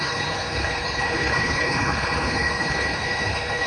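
Steady electrical hum and hiss with a faint high whine, unchanging throughout.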